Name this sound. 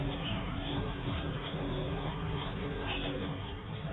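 stork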